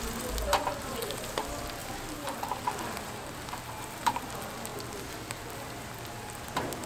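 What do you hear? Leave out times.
Korean pancake (buchimgae) batter sizzling as it fries in oil in a nonstick pan, with scattered clicks and taps of spatulas against the pan.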